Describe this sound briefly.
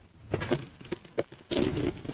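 Kitten pawing at an orange plastic mesh basket: faint, irregular bouts of scratching, scraping and light taps on the plastic, with short pauses between them.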